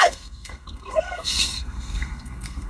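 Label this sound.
dog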